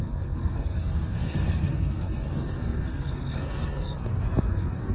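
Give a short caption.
Insects trilling steadily, a continuous high-pitched drone over a low rumble.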